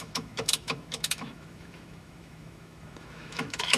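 Ratchet wrench with a 12 mm socket clicking in short irregular runs as it tightens the power steering belt adjuster bolt. There is a pause of about two seconds in the middle.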